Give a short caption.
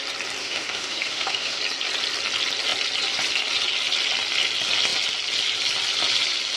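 Raw chicken pieces sizzling in hot oil in a frying pan.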